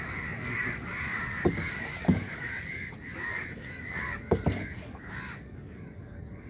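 Crows cawing over and over, several calls overlapping, dying away about four and a half seconds in. Four sharp knocks land between about one and a half and four and a half seconds in.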